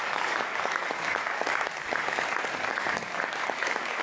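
Audience applauding steadily: a dense wash of many hands clapping, with single sharp claps standing out.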